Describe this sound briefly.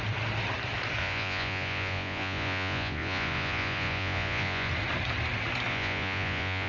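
Model trains running on a railway layout: a steady hiss and hum from the small electric motors and wheels on the track, with scattered faint clicks.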